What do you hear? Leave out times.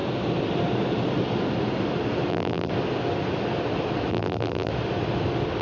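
Overhead air-dryer blowers of a touchless automatic car wash, heard from inside the car.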